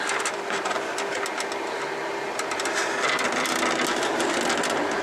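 Handling noise from a plastic model-kit fuselage part: scattered light clicks and rustles, busiest a little past the middle, over a faint steady hum.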